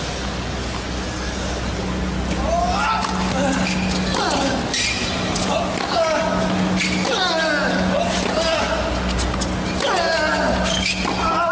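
Tennis rally on a hard court: racket strikes on the ball about once a second, starting about two and a half seconds in, each followed by a player's loud grunt that falls in pitch.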